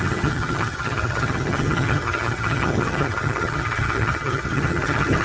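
Tractor hauling a loaded trolley, its engine running at a distance under an irregular low rumble of wind on the microphone, with a faint steady high tone.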